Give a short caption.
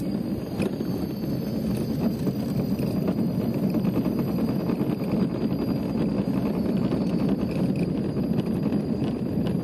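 Steady rumble of a luge cart's wheels rolling down the track.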